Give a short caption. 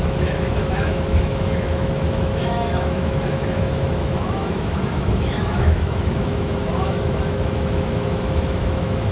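Interior of a CNG-powered Gillig Low Floor Plus transit bus under way.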